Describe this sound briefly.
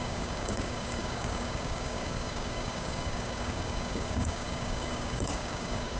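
A handful of faint computer mouse clicks, four in all, spread out over steady microphone hiss.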